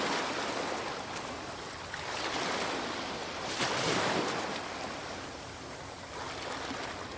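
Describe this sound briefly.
Sea surf washing onto a beach.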